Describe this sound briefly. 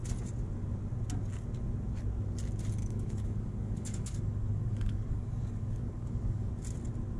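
Metal tongs clinking and scraping on a steel grill grate in short, irregular clicks as bacon-wrapped jalapeno poppers are lifted off one by one, over a steady low hum.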